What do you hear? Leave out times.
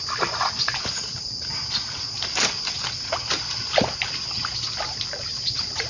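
Steady high-pitched chirring of insects.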